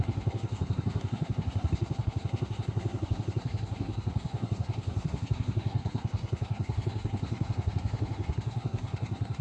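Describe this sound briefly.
A 70 cc underbone moped's single-cylinder four-stroke engine idling steadily, throttle untouched.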